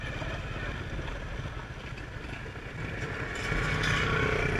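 Motorcycle engine running at low revs under the rider, a steady low pulse with some wind and road noise; it grows louder about three seconds in as the bike pulls away, then eases off near the end.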